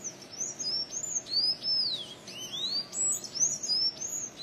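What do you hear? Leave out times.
Thraupis tanager (sanhaço-azul) singing.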